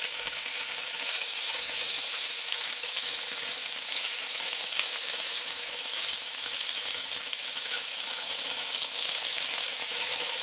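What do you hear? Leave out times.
Slices of firm tofu sizzling steadily as they pan-fry in hot oil in a steel wok.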